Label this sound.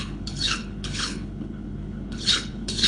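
knife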